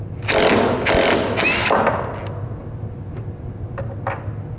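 Cordless impact wrench with a socket, rattling in three short bursts over about a second and a half as it spins off the 17 mm nut on a transmission mount; a few light clicks follow.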